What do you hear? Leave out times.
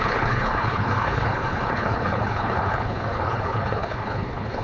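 Cessna 172N touching down and rolling out: steady wind and engine noise with the engine throttled back. A high steady tone.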